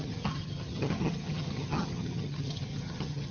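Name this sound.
baby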